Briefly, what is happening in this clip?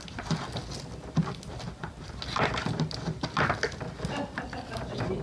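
Homemade pink glue slime, activated with saline solution, being squished and stretched by hand on a plastic lid.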